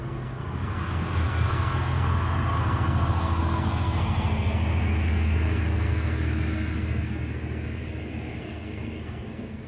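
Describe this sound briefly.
A diesel-hauled freight train of hopper wagons approaching.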